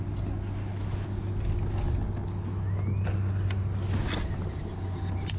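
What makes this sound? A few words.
engine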